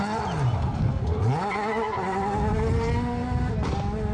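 Renault Clio R3 rally car's two-litre four-cylinder engine working hard through a hairpin: the revs dip twice in the first second and a half, then climb steadily as the car accelerates away. Just before four seconds in there is a brief sharp crack as the revs drop a little and climb again, as on an upshift.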